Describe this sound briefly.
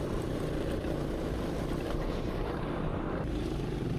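Aveta Ranger Max off-road motorcycle engine running under way, its note rising and falling with the throttle.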